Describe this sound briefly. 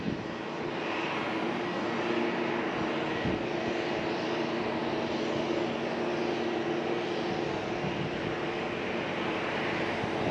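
Airliner engines running steadily, a continuous hum with several held tones over a broad rush.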